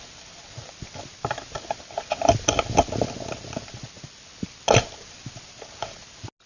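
Scattered clicks and knocks heard underwater, a busy cluster about two and a half to three seconds in and a sharp single knock about five seconds in. The sound cuts off abruptly near the end.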